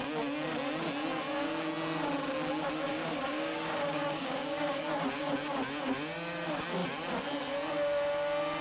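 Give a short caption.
Dirt bike engine held at high revs during a burnout, its rear tyre spinning against the pickup's bed.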